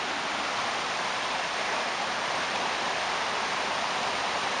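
Steady rushing of flowing floodwater, an even hiss with no change.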